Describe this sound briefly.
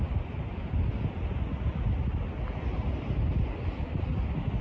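Wind buffeting the microphone.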